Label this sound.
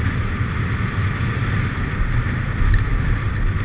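wind noise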